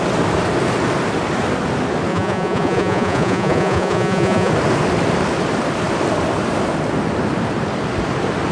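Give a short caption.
Lake Superior waves rolling in and breaking over a flat rock shoreline.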